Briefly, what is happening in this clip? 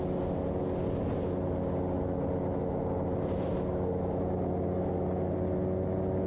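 Paramotor engine and propeller running loudly and steadily.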